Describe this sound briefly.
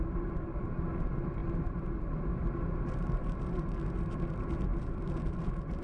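Wind and road noise picked up by a bike-mounted camera on a road bike riding at speed on asphalt: a steady rumble with a constant hum and no pauses.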